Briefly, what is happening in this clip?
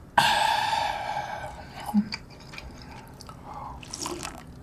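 Close-miked eating of cold spicy noodle soup.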